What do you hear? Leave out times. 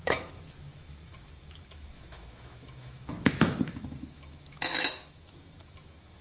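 Sparse clinks and scrapes of a table knife on a china plate as a boiled potato is cut, a handful of separate short sounds over quiet room tone.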